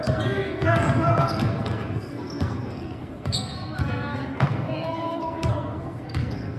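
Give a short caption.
A basketball dribbled on a hardwood gym floor, echoing in the hall amid spectators' voices.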